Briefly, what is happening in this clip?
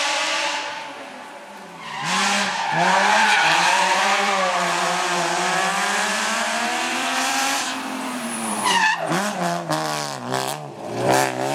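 BMW E36 3 Series rally car at full stage pace, its engine revs climbing and falling again and again through the gears.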